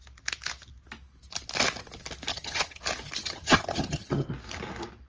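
Wrapper of a trading card pack crinkling and tearing as it is handled and opened, in a run of crisp, irregular rustles that stops about a second before the end.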